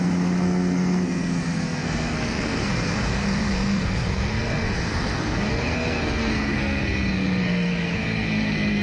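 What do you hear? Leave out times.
Yamaha R1 sport bike's inline-four engine at speed on track, with wind rush over the bike.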